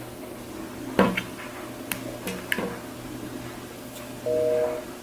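A telephone busy signal through a phone's speaker: one half-second beep of two steady tones near the end, repeating on and off, meaning the vet's line is busy. Before it, a couple of soft taps as fingers handle the phone on the table.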